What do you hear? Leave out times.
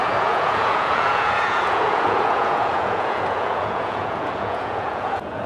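Large football stadium crowd cheering loudly after an equalising goal, a dense mass of voices with clapping, breaking off and resuming abruptly a few times.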